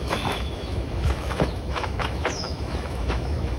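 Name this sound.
footsteps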